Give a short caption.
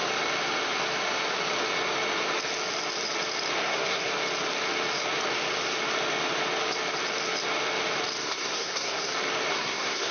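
Hoover WindTunnel self-propelled bagless upright vacuum (model U6630) running steadily: a constant motor hum and whine over the rush of airflow.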